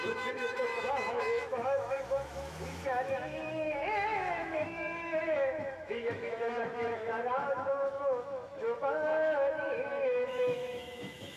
Rishikesh, India, North Indian Wedding
late afternoon, from the Nepali Restaurant rooftop
Uttarakhand, India